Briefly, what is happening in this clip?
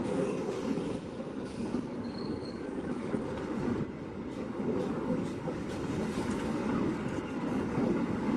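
Passenger train coaches rolling past at close range over freshly relaid rail on concrete sleepers: a steady rumble of wheels on rail with scattered clicks.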